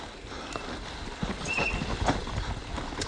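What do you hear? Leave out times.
Cube Two15 downhill mountain bike at speed on a dry dirt track, the frame, chain and tyres rattling and clattering continually over bumps and roots.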